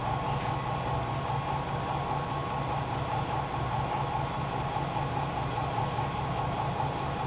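Nanofiltration rig's feed pump running with a steady mechanical hum, with the system held near 10 bar.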